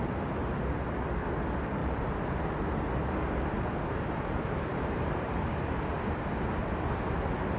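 Steady wash of road traffic from a busy city street, an even noise with no single vehicle standing out.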